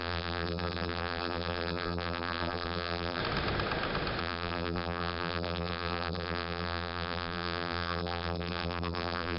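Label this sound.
pop-pop boat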